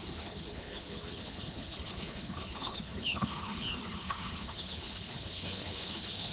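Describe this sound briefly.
Steady high-pitched insect chorus.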